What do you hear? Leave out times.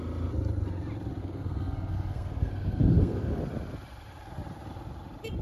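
Motorcycle engine running while under way, its pitch rising and falling, with wind buffeting the microphone.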